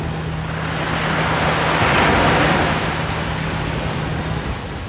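Small waves breaking and washing on a sandy beach, swelling to a peak about two seconds in, with wind on the microphone. A low steady hum runs underneath and stops near the end.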